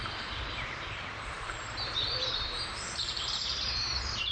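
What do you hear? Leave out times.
Many songbirds singing at once in spring woodland: a dense mix of chirps, trills and short whistled phrases overlapping throughout, over a steady low rush.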